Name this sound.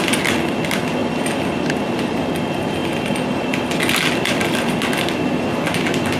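cat play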